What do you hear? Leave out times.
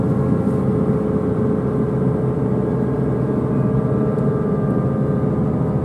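Diesel multiple unit heard from inside the passenger car while moving slowly: the underfloor diesel engine runs steadily with a constant whine over a low rumble from the running gear.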